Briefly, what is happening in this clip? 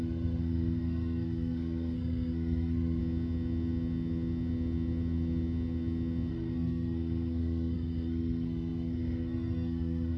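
Cabin sound of a Boeing 737-800's CFM56-7B turbofan engines at climb power: a steady drone with several held humming tones over a low rumble.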